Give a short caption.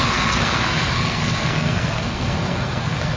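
Model freight train running on the layout track.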